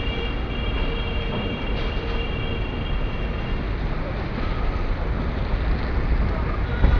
Tianjin Road, Shanghai - Walking on the street
Walking on the street, Binaural recording, Zoom H6+ Soundman OKM II
Shanghai, China, 7 December 2013, 13:18